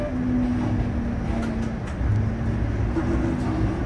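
Interior of a moving TTC Flexity Outlook streetcar: a steady low rumble of the car running along the track, with a faint steady hum.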